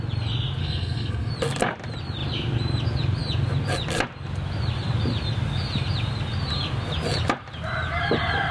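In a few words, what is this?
knife chopping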